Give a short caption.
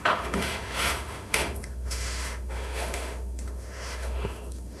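Eating by hand: chewing and mouth sounds, with fingers working dhido and curry on steel plates. Short, irregular noisy bursts and a few light clicks.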